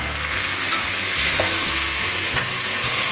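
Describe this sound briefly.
Chicken pieces sizzling steadily as they sear in a hot pot, with a few light clicks of metal tongs turning them. The chicken is being seared only to seal the surface before it is boiled, not to brown it.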